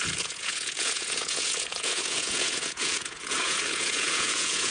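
Plastic bag of cut vegetables crinkling and rustling as it is handled and emptied into a cooking pot.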